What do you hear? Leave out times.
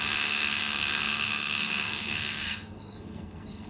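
Electric tattoo machine buzzing steadily as its needle works ink into skin.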